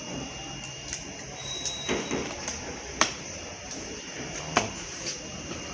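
Sharp little plastic clicks as a smartphone's housing is pressed along its edge and its clips snap into place. Three clearer clicks come a second or so apart in the middle, with softer ones between.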